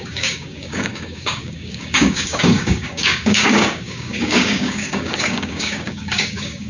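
A German Shepherd twisting and scrambling on a hardwood floor, then nosing about for a dropped treat: irregular clicks, scuffs and thumps of its claws and paws on the boards, with sniffing. The loudest comes right at the start and again about two and a half to three and a half seconds in.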